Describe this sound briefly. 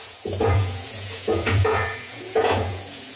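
Puris frying in hot oil in a kadai.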